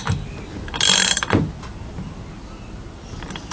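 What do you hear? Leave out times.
Ratcheting wrench tightening a metal nut on a vintage blowtorch soldering iron: a quick run of clicks.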